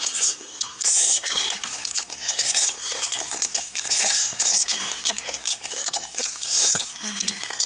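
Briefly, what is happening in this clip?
People eating close to the microphone: crisp bites and chewing of raw cucumber, with lip smacks, heard as a rapid, irregular string of sharp clicks and crunches.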